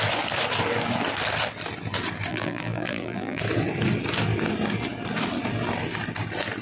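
Origami paper rustling and crinkling as hands fold and crease it. A quick run of crackles comes in the first couple of seconds, then scattered softer ones.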